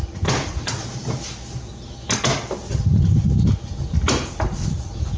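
Unpacking a cardboard shipping box by hand: cardboard and packing rustling and scraping, with several sharp knocks as the contents are moved around inside.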